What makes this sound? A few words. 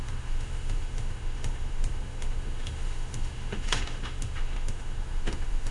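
computer keyboard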